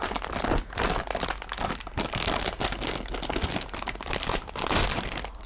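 Plastic packaging of a model rocket kit crinkling and crackling as it is handled and opened, with one louder crackle about four and a half seconds in.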